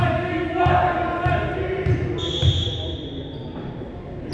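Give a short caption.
Volleyball match in an echoing gym.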